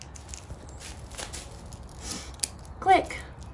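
Metal links of a Herm Sprenger prong collar clicking and scraping faintly as the collar is fastened snug, high on a dog's neck.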